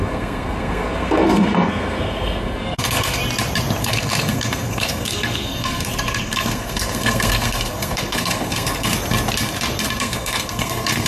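Corn kernels popping in a covered pan, a dense run of sharp pops against the glass lid from about two and a half seconds in. Before that, one loud clunk as the glass lid goes onto the pan.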